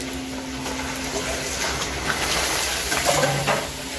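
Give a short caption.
Krupuk mawar crackers frying in a large wok of hot oil, a steady sizzling hiss.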